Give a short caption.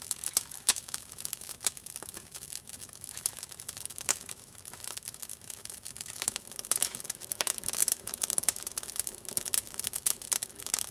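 Campfire of dry twigs and split kindling burning up, crackling with a dense, irregular run of sharp pops and snaps.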